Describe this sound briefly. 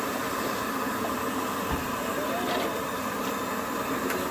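Bedai frying in a large kadhai of hot oil over a gas burner: a steady sizzling din.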